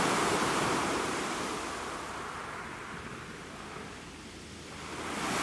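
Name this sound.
sea waves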